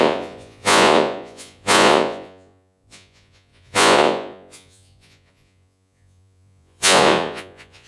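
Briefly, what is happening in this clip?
Pistol shots, eight loud cracks each with a short ringing echo.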